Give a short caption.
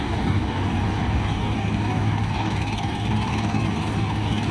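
Tractor-mounted Balkar B-525 combine harvester on a Mahindra Arjun tractor running while it cuts and threshes paddy: the tractor's diesel engine and the threshing machinery make a steady drone with a strong low hum.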